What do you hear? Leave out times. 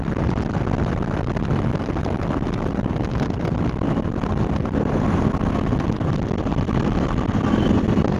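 Microlight trike in flight: its engine running steadily under a constant rush of wind over the microphone.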